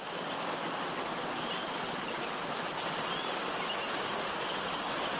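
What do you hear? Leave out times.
Creek water rushing steadily over rock ledges and a small waterfall, with a few short high chirps now and then.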